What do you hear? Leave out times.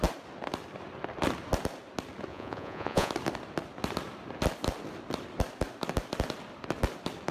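Fireworks display.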